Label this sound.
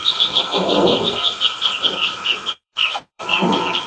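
bird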